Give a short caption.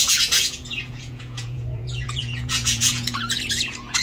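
Pet budgerigars chattering and warbling: rapid strings of high chirps in repeated bursts.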